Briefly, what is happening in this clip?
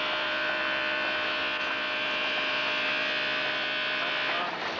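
Horizontal concrete mixer running.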